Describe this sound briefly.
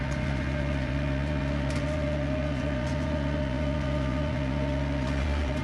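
Attisani horizontal boring machine running under hydraulic drive from its power unit: a steady mechanical hum with a constant high whine, unchanging throughout.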